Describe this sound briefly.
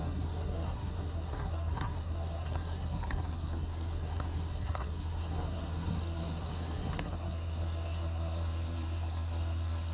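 Jodel DR1050 light aircraft's piston engine and propeller running steadily at take-off power, heard from the cockpit through the ground roll and lift-off.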